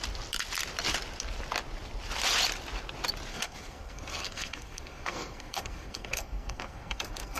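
Irregular metallic clicks as .30-30 cartridges are pushed through the side loading gate of a lever-action rifle, with a brief rustle of handling about two and a half seconds in. The sharpest clicks come about three and a half seconds in and again near the end.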